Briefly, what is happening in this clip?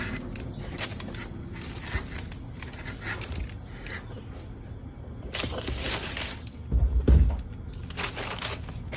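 Tissue paper crinkling and rustling as new sneakers are handled and lifted out of a shoebox, in irregular bursts with a few sharp knocks against the box.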